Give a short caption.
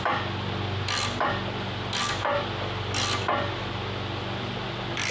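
Ratchet and socket on a Dana 60 axle's pinion nut, worked stroke by stroke.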